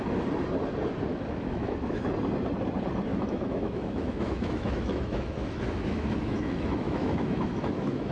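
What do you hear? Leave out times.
A train rolling past close by, its wheels clicking over the rail joints in a steady rolling rumble.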